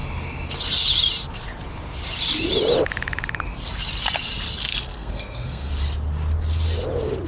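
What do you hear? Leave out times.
Fly line stripped in short pulls through the rod's guides during a retrieve.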